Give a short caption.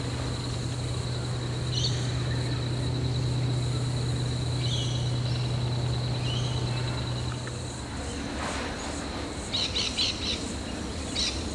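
Bush ambience: a steady high-pitched insect trill.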